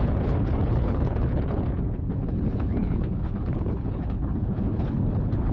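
Steel Eel, a Morgan steel hyper coaster, running at speed: wind rushing over the microphone over the rumble and rattle of the train's wheels on the rails. It is loud and steady, with many small clacks through it.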